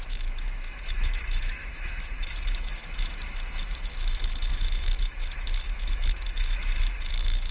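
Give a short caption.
Land yacht sailing across a hard dry lakebed: wind buffeting the mounted camera's microphone as a steady, fluctuating low rumble, over a constant hiss of the wheels rolling on the lakebed.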